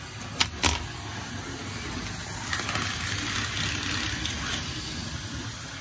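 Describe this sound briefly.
Tyco slot car's small electric motor whirring around the plastic slot track, with an HO-scale toy train running alongside. After a low hum with scattered clicks.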